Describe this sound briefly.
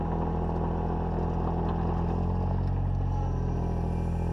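Takeuchi TB014 mini excavator's diesel engine running steadily under hydraulic load as the bucket drags and levels gravel, with the bucket scraping over stones.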